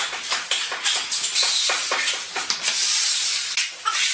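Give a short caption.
Steel trowels scraping and spreading tile mortar across a floor, with short clicks and taps of tools and tiles.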